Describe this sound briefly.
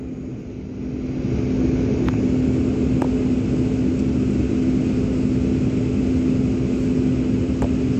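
Cabin noise of a jet airliner taxiing: a steady engine rumble with a constant hum.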